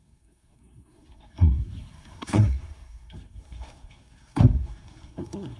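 Three dull knocks about one and a half, two and a half and four and a half seconds in, the last the loudest: a metal cup and a drink can handled on a wooden camp table.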